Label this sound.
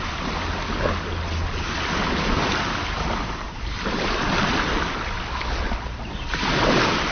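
ocean waves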